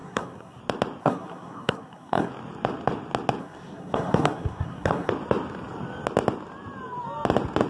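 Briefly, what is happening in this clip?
Fireworks going off.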